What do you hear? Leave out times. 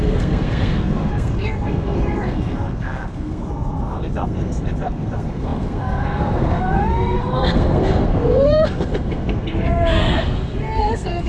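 Wind buffeting the camera microphone as the tandem paraglider flies: a steady, loud low rumble of rushing air.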